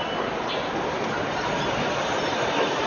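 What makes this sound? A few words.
traffic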